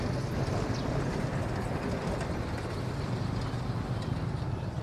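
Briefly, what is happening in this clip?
Wind rumbling steadily on the microphone across an open pond bank.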